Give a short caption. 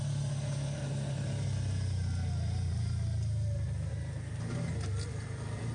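Side-by-side UTV engine running as it drives over a rough dirt trail, heard from inside the cab. Its pitch rises and falls with the throttle.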